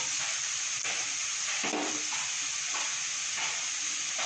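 Diced pineapple frying in coconut oil in a wok, a steady soft sizzle with small crackles. About two seconds in there is a single sharp knock against the pan.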